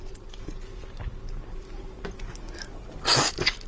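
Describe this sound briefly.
Close-miked crunching and crackling of a raw red prawn's shell being broken apart and peeled by hand. A few separate loud cracks come first.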